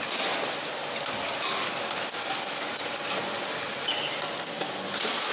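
Food wrapper crinkling and rustling close to the microphone: a steady crackly hiss with many sharp little crackles.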